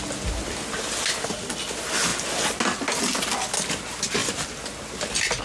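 Scattered clicks and light clatters of disposable plates and plastic spoons as people serve food and eat. The sharpest knock comes about two and a half seconds in, with a small cluster of clicks near the end.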